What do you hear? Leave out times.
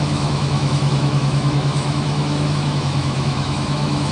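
Iseki 325 rice combine harvester running steadily while harvesting, a constant engine hum with two steady low tones.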